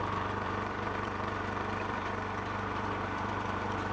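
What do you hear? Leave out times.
Small animal-feed pellet mill running steadily under load, its motor humming and its die pressing feed out as pellets. The sound is an even, continuous drone with a grinding rasp over it.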